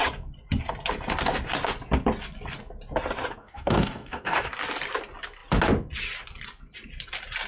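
Hands handling and opening a cardboard trading-card hobby box on a table: rustling and scraping, with two loud thuds about three and a half and five and a half seconds in.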